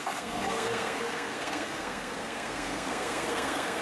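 Cars pulling away across a level crossing as the barriers lift: an engine accelerating and tyres on the road, with a sharp knock at the start.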